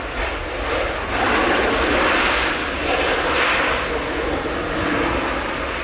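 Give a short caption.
An Airbus A320's jet engines as it comes in to land.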